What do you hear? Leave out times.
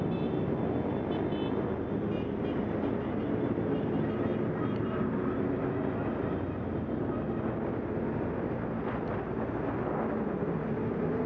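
Engines of a large group of motorcycles riding slowly in city traffic, their pitch repeatedly rising and falling as riders rev, shift and pull away, over a steady rush of traffic noise.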